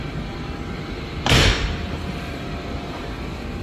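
A door being shut: one sharp bang about one and a half seconds in, with a short ring after it.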